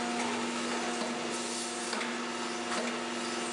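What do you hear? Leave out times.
Van Dorn 400-ton hydraulic plastic injection molding machine running through a cycle: a steady hum from the hydraulic drive, with a few short knocks as the clamp opens the mold and closes it again.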